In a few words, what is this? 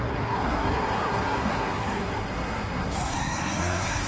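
bird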